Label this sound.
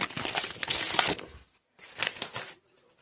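paper wrapper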